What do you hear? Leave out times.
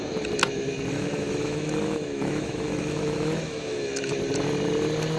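Snowmobile engine running at cruising speed along a trail, its pitch rising and dipping with the throttle.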